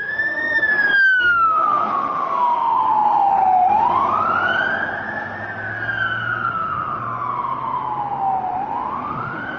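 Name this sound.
siren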